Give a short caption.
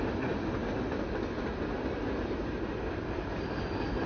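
CN freight train's cars rolling past on the rails: a steady, loud rumble of steel wheels on track, with scattered clicks.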